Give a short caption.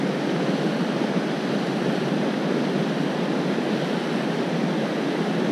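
Steady rushing of river water running over rocks in riffles and rapids.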